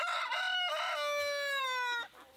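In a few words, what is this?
rooster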